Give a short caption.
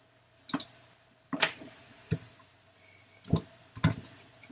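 Computer mouse buttons clicking.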